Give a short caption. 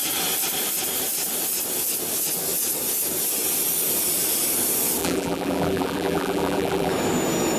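CNC router spindle running at high speed while a V-bit carves grooves into a wood panel.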